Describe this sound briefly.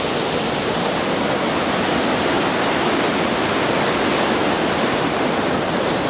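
Waterfall running through a shell of ice and snow: a loud, steady rush of falling water.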